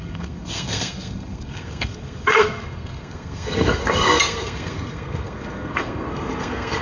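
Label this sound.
motor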